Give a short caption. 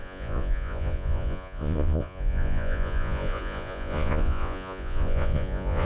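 Water sounds from a camera going under in a swimming pool: a splash as it goes under.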